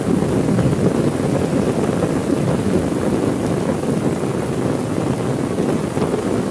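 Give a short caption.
Heavy rain falling steadily, an even, unbroken rush of noise.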